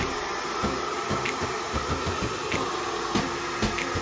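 Hand-held hair dryer running at a steady speed, a constant motor-and-fan whine over the rush of air, with an uneven low flutter as the airflow is moved through hair being brushed straight.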